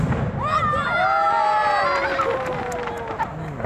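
A firework bursts with one sharp bang just after the start, echoing off the hillside, and a group of onlookers answers with cheers and long whoops; a few fainter pops follow in the middle.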